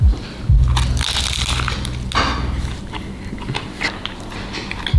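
A person biting into and chewing a chicken and lettuce tortilla wrap: a few crunchy bites and chews with the tortilla crinkling.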